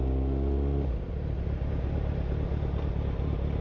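A sport motorcycle's engine running at a steady note under the rider, which drops away about a second in as the throttle closes. After that only a low, noisy rumble is left.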